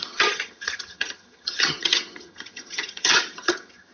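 An internet modem's plastic case and circuit board clicking and clattering as the board is pulled out of the housing by hand: a string of separate sharp clicks and knocks, the loudest near the start and again about three seconds in.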